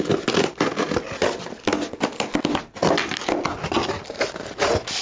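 A mailed package being slit with a key and torn open by hand: irregular scraping, ripping and crinkling of the packaging, with a longer rasp near the end.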